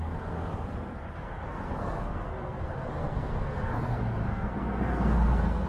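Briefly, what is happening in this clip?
Roadside traffic ambience.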